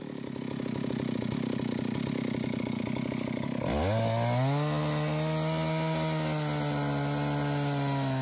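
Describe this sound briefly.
Two-stroke chainsaw cutting wood at full throttle, its engine pitch wavering as the chain bites.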